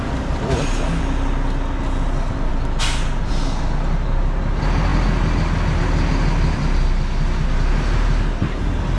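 Articulated lorry's diesel engine running as the truck pulls out, with a short air-brake hiss about three seconds in.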